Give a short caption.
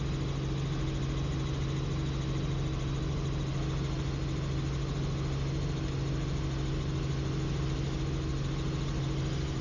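Helicopter engine and rotor running, a loud, steady, unchanging drone with a strong low hum.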